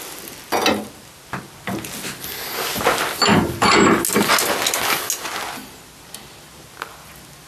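Steel rebar knocking and scraping against a cast-iron bench vise as it is set into the jaws and clamped. A few separate knocks come first, and the loudest run of clatter and scraping is about three to five seconds in. After that it is nearly quiet, with a few small ticks.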